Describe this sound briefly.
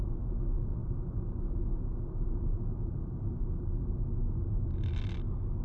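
Steady drone of a car's engine and tyres on the road, heard from inside the moving car through a dashcam's microphone.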